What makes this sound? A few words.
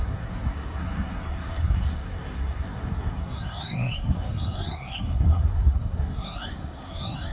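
golf club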